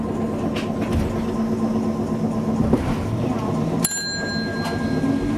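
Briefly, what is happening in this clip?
Hankai Tramway streetcar running, its steady motor hum and rumble heard from aboard.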